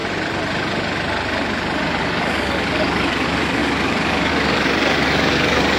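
Busy city street ambience: a steady rush of road traffic with passers-by talking, growing a little louder toward the end.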